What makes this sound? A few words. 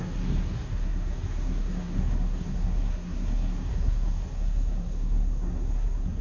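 rumble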